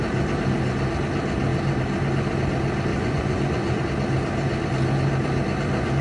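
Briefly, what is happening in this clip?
Caterpillar 320EL hydraulic excavator's C6.4 six-cylinder diesel engine idling steadily.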